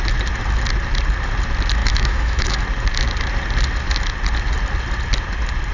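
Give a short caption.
Wind buffeting a helmet camera's microphone on a BMW K1100LT at steady highway speed, a loud, even low rumble with the motorcycle's engine and tyre noise beneath it.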